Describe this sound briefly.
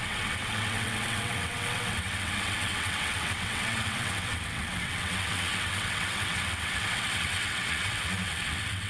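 Škoda Fabia R2 rally car's engine pulling hard at speed, revs rising and falling, heard from inside the cabin.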